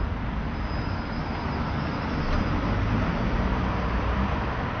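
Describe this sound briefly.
Steady street traffic rumble from road vehicles, swelling a little as one passes later on.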